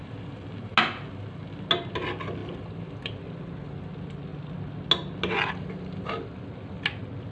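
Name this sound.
spoon and pot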